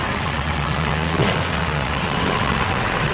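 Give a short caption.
Full-size 4x4 truck engine running on the trail.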